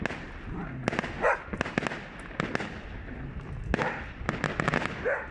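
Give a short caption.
Fireworks going off in a dense string of bangs and crackles.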